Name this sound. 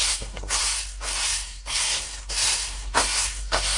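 broom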